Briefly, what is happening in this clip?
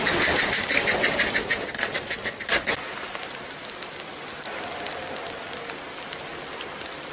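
Quick clicking and tapping of a small puppy's claws on a glass tabletop as it paws at it, many sharp taps in uneven runs.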